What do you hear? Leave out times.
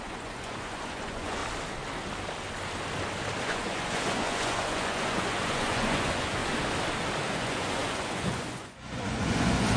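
Sea waves washing on the shore, a steady surf wash.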